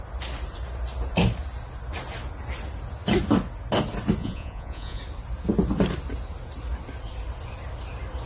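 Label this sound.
rooster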